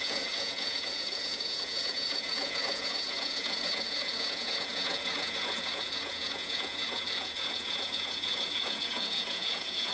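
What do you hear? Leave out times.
Turning tool cutting the outside of a large wooden vessel spinning on a lathe, a steady rough shaving noise.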